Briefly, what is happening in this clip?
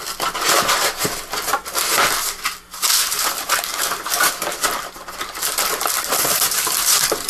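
A sealed box of football trading cards being opened by hand: packaging and cardboard tearing and crinkling, with scattered clicks and rustles.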